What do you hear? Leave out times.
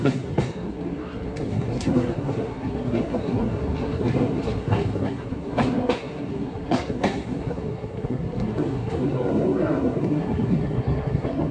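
Running noise of an Indian express passenger train heard at an open coach door: a steady rumble with wheels clattering over rail joints in dense, uneven clicks.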